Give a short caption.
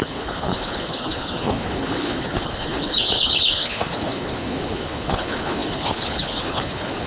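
Small, irregular clicks from a knife blade cutting and shaving the wedge on an acerola scion twig for a cleft graft, about ten strokes.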